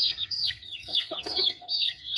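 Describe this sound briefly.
Young chickens peeping.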